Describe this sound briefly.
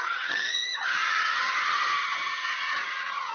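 High-pitched screaming.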